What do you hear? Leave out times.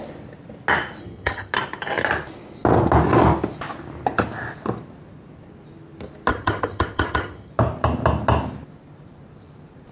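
Aluminium moka pot being handled by hand: metal knocks, clinks and scrapes as it is taken apart, filled and screwed together.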